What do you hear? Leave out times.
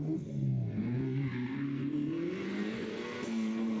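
Mitsubishi Lancer Evo V's turbocharged four-cylinder engine revving up and falling back over and over as it is driven hard through tight turns.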